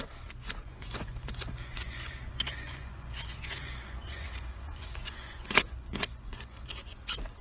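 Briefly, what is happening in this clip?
Small hand tool scraping and picking at hard-packed, glass-strewn dirt around a buried glass bottle: irregular scrapes and sharp clicks.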